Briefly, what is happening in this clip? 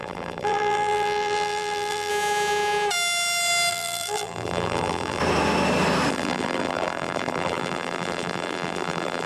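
Freight train passing close by.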